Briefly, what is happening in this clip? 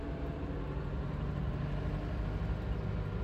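IMT 577 DV tractor's diesel engine running steadily while driving, heard from inside the cab.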